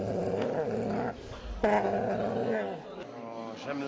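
A dog growling in two long growls, the second ending with a falling pitch.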